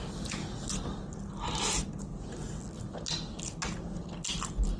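A man chewing a mouthful of loaded fries topped with fried chicken bites, with scattered sharp mouth clicks and small crunches.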